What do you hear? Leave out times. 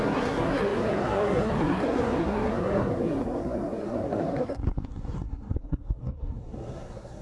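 Heavy wind rushing over the microphone of a motorcycle-mounted camera at speed, with the riding noise underneath.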